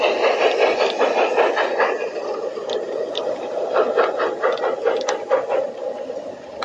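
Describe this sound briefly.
LGB G-scale model train rolling past on garden track.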